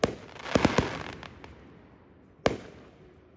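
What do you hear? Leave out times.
Fireworks going off: rapid runs of bangs and crackling reports in several volleys.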